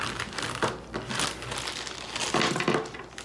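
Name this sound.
candy wrapper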